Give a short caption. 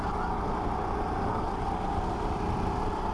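Rental go-kart's engine running at speed on track, heard from on board. Its pitch climbs slowly over most of the stretch.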